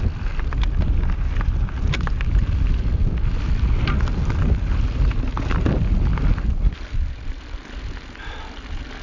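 Intense Carbine 29er mountain bike rolling fast over rocky singletrack: tyre crunch and sharp rattling clacks from the bike over rocks, under a heavy wind rumble on the microphone. About six and a half seconds in it turns much quieter.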